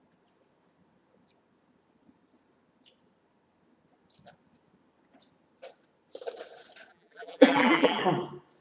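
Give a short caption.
A man coughing: a few faint clicks.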